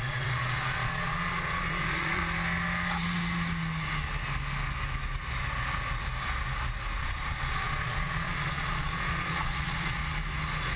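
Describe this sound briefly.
Ford Escort RS Cosworth's turbocharged 2.0-litre four-cylinder driven hard on track.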